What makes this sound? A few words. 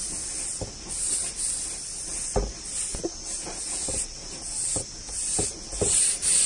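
scraping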